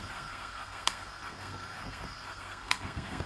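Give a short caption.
Coleman 508A Sportster white-gas stove burning with a steady, quiet hiss as the burner warms up, its flame still unsettled.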